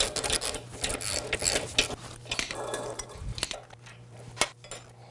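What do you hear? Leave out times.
Ratchet wrench clicking in fast runs as bolts are tightened on a steel motorcycle lift, with a few single knocks of metal parts.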